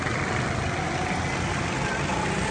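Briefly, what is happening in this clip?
Two go-kart engines running on track, a faint engine whine shifting in pitch over a steady wash of noise.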